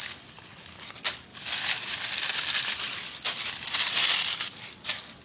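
A handful of dry leaves crumpled and crushed in a hand and dropped onto gravel, a dry crackling rustle lasting about three seconds, loudest in the middle. A few short crunches on gravel come before it.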